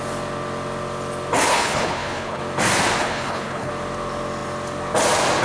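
Steady machine hum with several held tones from a powered-up X-ray baggage scanner. A soft bag is set down on the scanner's entry roller table with a thud about a second in, and again about two and a half seconds in, each noise dying away over about a second. Near the end a run of sharp, noisy knocks starts, about two a second.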